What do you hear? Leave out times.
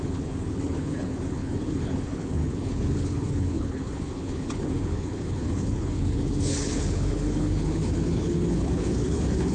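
Siemens Desiro diesel multiple unit idling.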